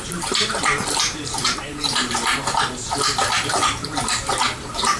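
Rhodesian Ridgeback puppy eating from a stainless steel bowl: wet chewing and mouth smacks, about three or four a second.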